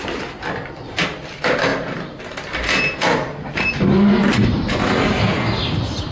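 Footsteps clicking on a hard tiled floor, then the metallic clack of a building's electric-locked entrance door being opened, with a brief low squeak as the metal door swings.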